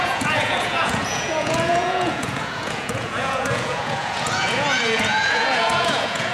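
Basketball dribbled on a hardwood gym floor, with voices of players and spectators around it.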